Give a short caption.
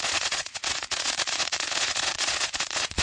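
Phantom Fireworks 'Night Terror' consumer fountain burning.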